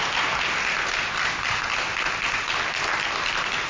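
An audience applauding: many people clapping steadily in a hall.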